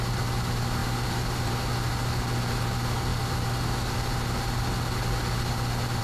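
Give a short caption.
Steady background hum with an even hiss, unchanging throughout, with no distinct event.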